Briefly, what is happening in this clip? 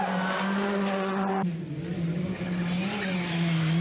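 Rally cars at full throttle, one of them a Ford Fiesta R5, passing in turn. Each engine climbs in pitch and drops back at every upshift. The sound changes abruptly a few times as it cuts from one car to the next.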